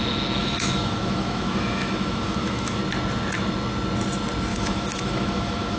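A single sharp click of the controller box's rocker switch about half a second in, after which a faint high whine stops, over a steady low hum. A few small clicks of handling follow as a part is fitted onto the brushless fan motor's shaft.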